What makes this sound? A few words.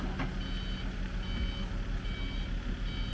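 backup alarm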